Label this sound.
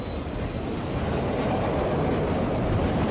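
freight train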